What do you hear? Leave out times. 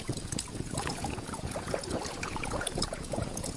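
Ambient water sound: irregular lapping and splashing.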